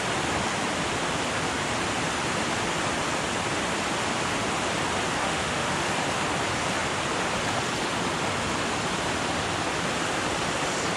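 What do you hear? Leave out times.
Steady rushing of a fast mountain creek spilling over rocks and around a boulder.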